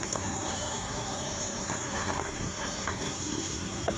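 Outdoor insect chorus, a steady high-pitched chirring, with two sharp taps near the end.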